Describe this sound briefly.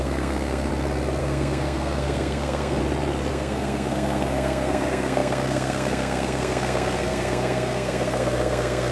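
Sonalika DI 750 tractor's diesel engine running steadily under heavy load, holding an even pitch as it pulls a disc harrow through ploughed soil.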